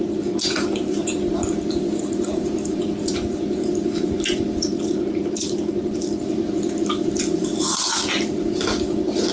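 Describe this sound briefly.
Close-up chewing and crunching of chicken samosa with raw onion and green chili.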